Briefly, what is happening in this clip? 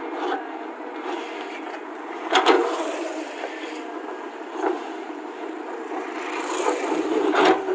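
Tracked hydraulic excavator's diesel engine running steadily under digging load while the steel bucket scrapes through earth and rock.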